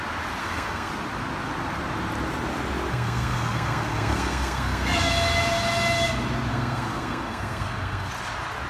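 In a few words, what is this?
locomotive horn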